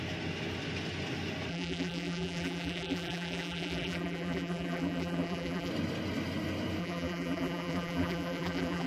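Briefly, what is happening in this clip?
Yanmar YH850 rice combine harvester running under load while cutting rice: a steady diesel engine and machinery drone that grows gradually louder as the machine comes closer.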